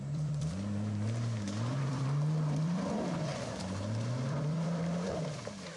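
Jeep Wrangler TJ's engine revving up and down several times under load as it climbs a steep, slippery dirt track, with tyres scrabbling on loose dirt and leaves. It fades near the end as the Jeep pulls away up the slope.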